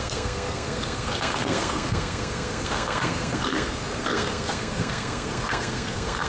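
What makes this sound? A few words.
clicks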